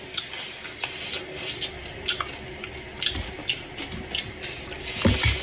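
Crisp pani puri shells crunching while being chewed: scattered small crackles. About five seconds in there is a louder cluster of sharp cracks as a hollow puri shell is broken open with the fingers.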